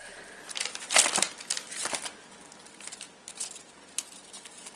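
Sticky-note paper rustling and crinkling as hands handle and press a folded stack of notes, in irregular bursts that are loudest in the first half and fainter after.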